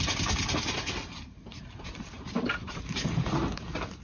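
Irregular scratching and rustling in two spells, the first in the opening second and the second near the end, with a quieter gap between.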